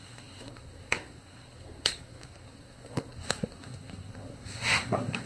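Squirrel gnawing on a thin wooden stick on a wooden tabletop: a few sharp, irregular clicks and taps of teeth and wood, with a brief scratchy rustle near the end, over a steady low hum.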